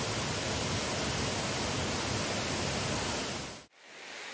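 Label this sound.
waterfall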